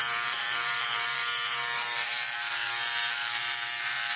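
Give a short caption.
Philips OneBlade hybrid electric trimmer-shaver running with a steady buzz as it is drawn over stubble on the jaw and neck.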